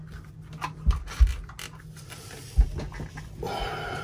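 Fuel injectors being pressed into the intake manifold ports of a Volvo Penta marine engine by hand: a few short dull knocks and small clicks as they seat, then a brief rubbing scrape near the end.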